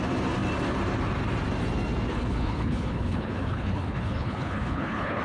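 Steady outdoor traffic noise from passing road vehicles, an even rumble and hiss with no distinct events.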